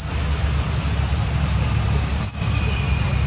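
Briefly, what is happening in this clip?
Outdoor ambience.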